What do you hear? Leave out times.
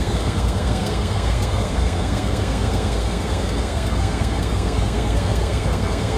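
Steady flight-deck noise of a jet airliner in flight, an even rush with a heavy low rumble.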